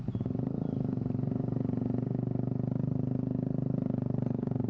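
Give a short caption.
Motorcycle engine idling close by, a steady sound with a fast even pulse.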